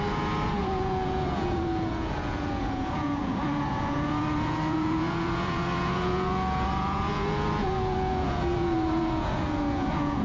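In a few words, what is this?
race car engine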